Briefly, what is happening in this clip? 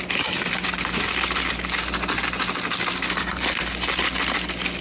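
Hands rubbing and patting butter spread and seasoning into the skin of a raw whole chicken, a dense run of small wet squishes and smacks.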